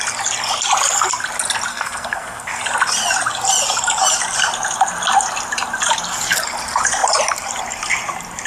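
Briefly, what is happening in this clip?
Swimming pool water trickling continuously, a busy stream of small splashes and drips.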